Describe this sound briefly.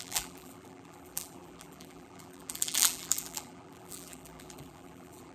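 Foil Pokémon booster pack wrapper crinkling and tearing as it is opened, in short irregular bursts of crackle.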